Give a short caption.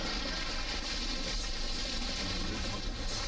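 4x4 driving through a shallow river: water splashing and washing against the front of the vehicle while its engine runs, its pitch rising and falling with the throttle. Wind buffets the outside-mounted microphone throughout.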